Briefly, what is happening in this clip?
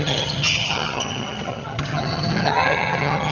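A basketball bouncing and being dribbled on a hardwood gym floor, with players shouting to each other across a large gym.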